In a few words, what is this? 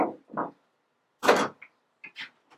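hacksaw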